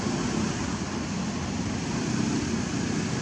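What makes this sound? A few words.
traffic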